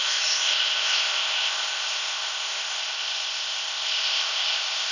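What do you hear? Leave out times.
Metal-gouging torch cutting old weld and a crack out of a John Deere 748H skidder grapple's ear boss: a steady harsh hiss that varies a little as the torch moves.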